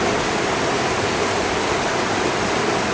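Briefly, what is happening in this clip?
Shallow mountain river running over rocks and stones.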